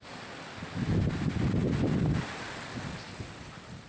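Thunderstorm: a steady rush of wind and rain, with a loud low rumble of thunder from about one to two and a half seconds in, after which it dies away.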